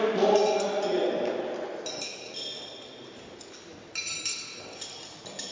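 Metal throwing knives clinking against one another in short, high, ringing chinks, coming in close pairs about four times.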